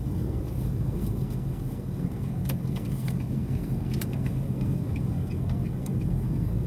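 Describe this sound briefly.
Car driving, heard from inside the cabin: a steady low rumble of engine and road noise, with a few faint clicks.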